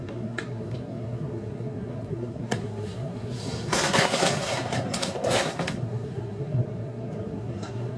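Steady motor-like hum in a kitchen, with a few light clicks of crockery and a louder rustling clatter about four to six seconds in.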